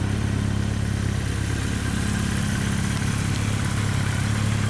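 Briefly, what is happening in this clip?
Honda CB1300 Super Bol d'Or's inline-four engine idling steadily through its stock exhaust.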